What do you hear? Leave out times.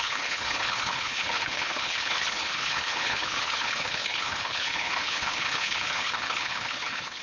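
Thin waterfall pouring onto stone slabs and rocks: a steady splashing hiss.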